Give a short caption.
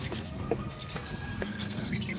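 A group of ducklings peeping: many short, high, rising peeps overlapping throughout, with a few light ticks among them.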